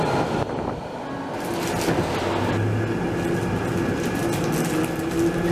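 London Underground Central line 1992 Stock train. It is heard first as it comes into the platform, then from inside a carriage running through the tunnel: a steady rumble under a motor whine.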